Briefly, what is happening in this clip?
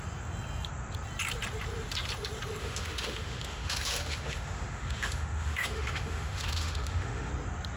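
Swimming-pool water lapping and sloshing, with scattered small splashes and drips over a steady low rumble.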